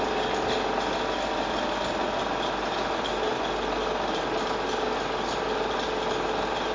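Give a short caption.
Chinon Sound 8500 Super 8 projector running steadily: the even mechanical whir of its motor and film-transport mechanism.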